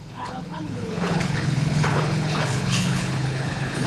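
A motor vehicle engine running close by, its steady low hum swelling about a second in, with voices in the background.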